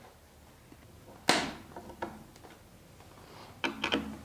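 A furniture shelf panel knocks once against the cabinet's side panel about 1.3 s in as it is fitted onto the pins. Near the end comes a short run of clicks and scrapes from a hand screwdriver turning a minifix cam-lock fitting to tighten it.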